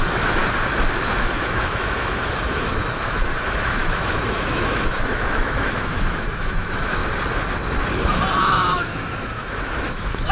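El Toro wooden roller coaster train rumbling and rattling along its wooden track at speed, with wind rushing over the microphone. Riders scream twice, a little past halfway and again about two seconds later.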